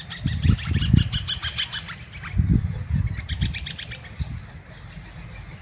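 Birds calling in rapid runs of high chirps: a run of about two seconds, then a shorter burst about three seconds in. Dull low thumps on the microphone sound under the first part.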